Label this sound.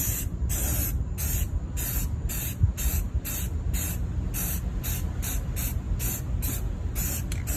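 spray can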